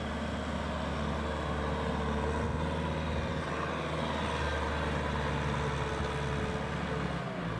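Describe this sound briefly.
Kubota DC-95 GM rice combine harvester running.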